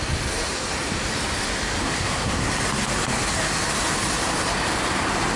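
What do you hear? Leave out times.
Beyer Peacock 2-4-0T narrow-gauge steam tank locomotive moving off slowly with its cylinder drain cocks open, a steady hiss of steam that grows louder as it draws nearer.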